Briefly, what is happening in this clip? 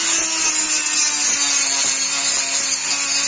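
Handheld rotary tool running steadily with its small bit pressed against a coconut shell, a high motor whine over a gritty hiss. The whine's pitch dips and rises slightly as the bit bears on the shell and eases off.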